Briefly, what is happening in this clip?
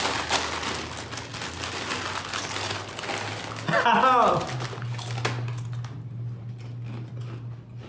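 Chip bags crinkling and rustling loudly as they are tugged and torn open.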